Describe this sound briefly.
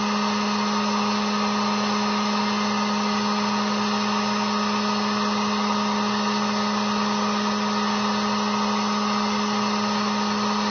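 Harbor Freight 1500-watt heat gun running steadily, its fan blowing hot air with a constant whir and an even hum.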